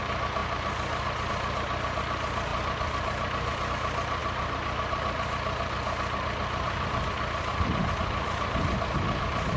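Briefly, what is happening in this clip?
Steady droning hum with a high whine over it, like a motor or engine idling.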